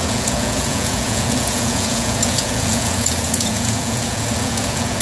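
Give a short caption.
Eel fillets sizzling on a wire grill over charcoal, with scattered small pops and crackles of fat, over a steady low hum.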